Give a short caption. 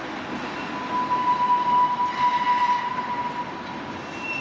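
Vintage Geneva tram, motor car Be 4/4 67 with trailer Bi 363, rolling slowly through a very tight curve, its steel wheels squealing on the rails as they grind round the sharp bend.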